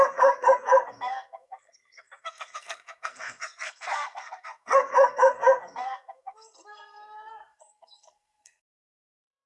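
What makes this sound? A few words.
chicken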